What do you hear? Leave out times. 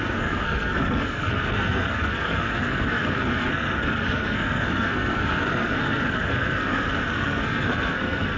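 Motorcycle on the move at a steady pace: the engine running under steady wind rush and road noise on the camera's microphone.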